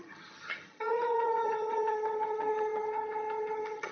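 A long, steady, high-pitched hummed note from a voice, held for about three seconds after a short pause, with light kissing smacks on a baby's cheek.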